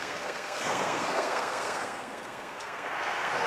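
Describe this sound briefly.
Surf breaking and washing up the beach.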